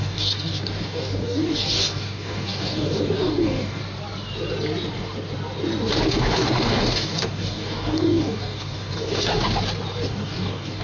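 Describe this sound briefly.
Pakistani highflyer (bankay) pigeons cooing softly in a low, continuous murmur. The cooing is busiest in the first part and thins out later, broken by a few sharp clicks or knocks.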